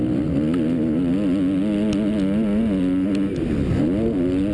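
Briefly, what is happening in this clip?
Motocross bike engine at race pace, revving up and down over and over through throttle and gear changes.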